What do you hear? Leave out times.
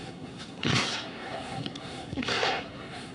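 Clumps of baking soda being crushed and crumbled between fingers.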